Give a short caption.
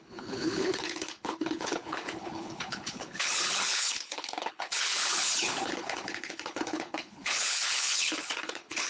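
Woodworking sounds at the bench.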